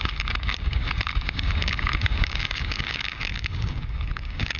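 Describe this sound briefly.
Hurricane-force wind, gusts around 85 mph, buffeting the camera's microphone: a loud, gusting rumble with constant fluttering.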